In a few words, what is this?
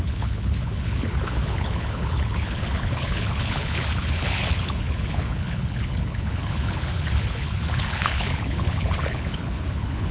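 waves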